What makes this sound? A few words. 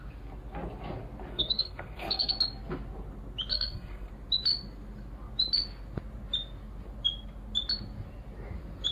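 capuchin monkey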